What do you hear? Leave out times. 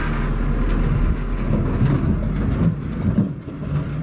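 Diesel engine of a wheel loader running under load as its bucket shoves over a cinder-block wall, its pitch and level rising and falling with the work. A few sharp knocks of blocks crashing stand out.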